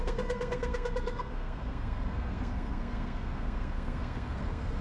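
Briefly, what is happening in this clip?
City street traffic: cars passing and a steady road rumble.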